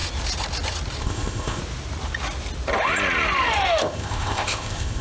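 RC plane's electric motor and propeller briefly spun up and back down about two and a half seconds in, a whine that rises in pitch and then falls over about a second. Otherwise near silence, with a few light knocks of handling.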